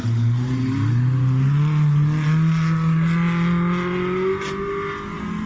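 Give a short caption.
Autocross race cars on a dirt track, several passing one after another, their engines revving hard with the pitch climbing again and again as they accelerate.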